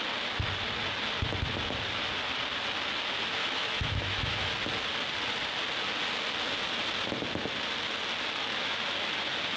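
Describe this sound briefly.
Aerial fireworks: a dense, steady crackle from crackling effects fills the air, with a handful of deep thuds from shells going off scattered through it.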